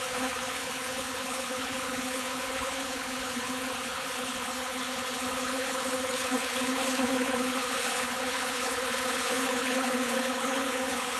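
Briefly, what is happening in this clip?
Many honeybees buzzing close by in a steady drone, a low hum with several overtones.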